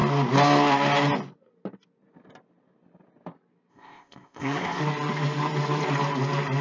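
Stick blender motor running in a pitcher of cold-process soap batter, blending it. It stops about a second in, leaving a few light knocks during a pause of about three seconds, then starts again and runs steadily.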